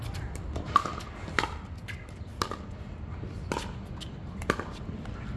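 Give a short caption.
Pickleball rally.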